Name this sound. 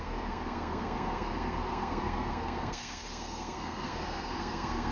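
diesel train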